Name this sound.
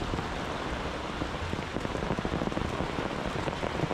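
rain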